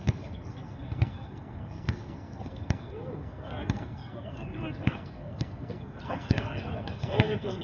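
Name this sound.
voices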